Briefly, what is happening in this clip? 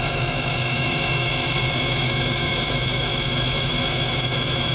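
Small ultrasonic bath running with a metal probe dipped in the water: a steady buzzing hiss with many fixed tones, the audible noise of ultrasonic cavitation in the liquid.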